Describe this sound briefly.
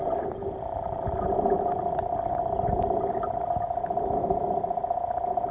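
Muffled underwater sound picked up while swimming: a steady droning hum, with low swishes of water moving around the camera.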